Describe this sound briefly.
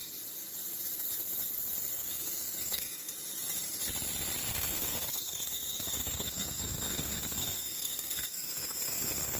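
Pégas fine-cut band saw running, its narrow blade sawing a thin slice off a block of wood.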